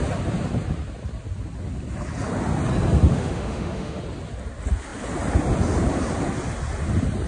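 Surf breaking on the beach, swelling and falling back every few seconds, with wind rushing over the microphone.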